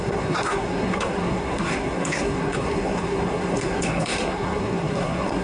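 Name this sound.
cutlery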